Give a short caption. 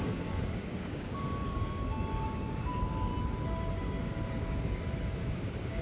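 Tokyo Metro 6000 series electric commuter train rolling into a station platform.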